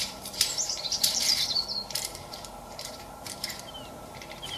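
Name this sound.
aluminium foil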